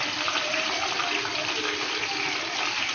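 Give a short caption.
Nendran banana slices deep-frying in hot oil in a kadai: a steady bubbling sizzle with fine crackling.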